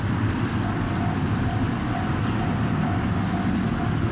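Open-air ambience beside a rural railway line: a steady low rumble under a continuous high-pitched whine. From about a second in, a faint tone dings evenly a few times a second, the pattern of a distant level-crossing bell ringing ahead of an approaching train.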